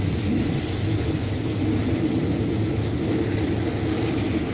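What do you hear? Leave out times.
Diesel-hauled passenger train passing on the adjacent track.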